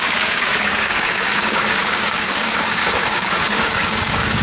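Steady trickle and rush of shallow river water flowing over rocks.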